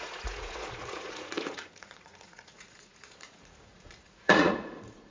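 Thick, hot, cornflour-thickened milk pouring from a wok into a stainless-steel mesh strainer over a steel pot, a steady pour that stops about one and a half seconds in. Near the end comes one sudden, loud metal clank that dies away quickly.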